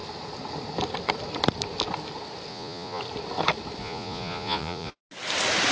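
Steady rain falling, with a few sharp drips or taps in the first part. Near the end the sound cuts out for a moment and comes back as louder, heavier rain.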